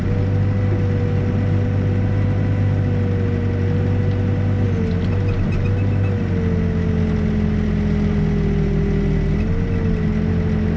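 Backhoe working a shallow footing trench: its diesel engine runs steadily with a higher whine above it that dips slightly a couple of times, and a few faint clicks about halfway through.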